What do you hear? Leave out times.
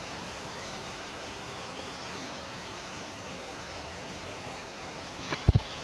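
A steady rushing hiss, like rain or running water.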